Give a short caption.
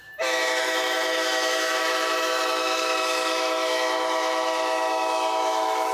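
Amtrak Siemens ALC-42 Charger diesel locomotive's air horn, sounded for the grade crossing.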